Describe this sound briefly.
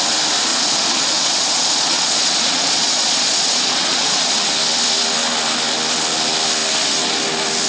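Beechcraft King Air twin turboprop taxiing past, its two turbine engines and propellers running with a steady drone and high whine.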